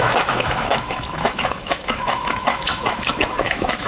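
Close-miked chewing of a mouthful of food: a run of short, wet smacking clicks, about four or five a second.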